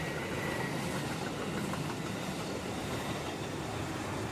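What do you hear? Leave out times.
JR Shikoku 7200 series electric multiple unit running past at speed, a steady rumble of wheels on rail.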